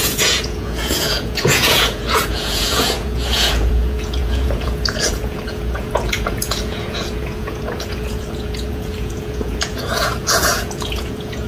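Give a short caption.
People slurping glass noodles and chewing: irregular soft slurps and wet mouth smacks, faint, over a steady low hum.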